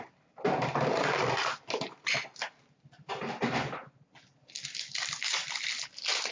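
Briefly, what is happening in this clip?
Upper Deck hockey card box and packs being torn open by hand: irregular bursts of tearing cardboard and crinkling pack wrappers.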